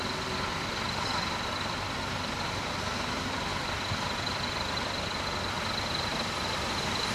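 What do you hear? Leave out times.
Dutch level-crossing warning bells ringing steadily while the barriers are down, over the low sound of road vehicles idling at the crossing.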